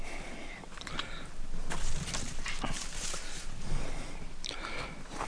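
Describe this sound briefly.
Footsteps crunching irregularly over dry palm fronds, twigs and cracked dirt, with rustling of dry brush.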